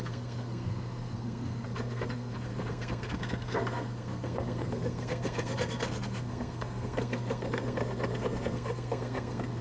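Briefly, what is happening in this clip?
A plastic spudger scraping and rubbing along the glued edge of a laptop screen panel, working at the adhesive.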